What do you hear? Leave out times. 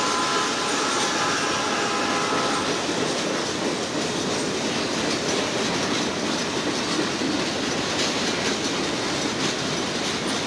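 Diesel freight locomotive's air horn blowing at a road crossing.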